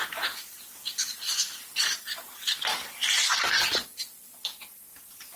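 Folded cardstock paper parts rustling and crinkling as hands handle and fit them together, a run of short crackles with one longer, louder rustle about three seconds in.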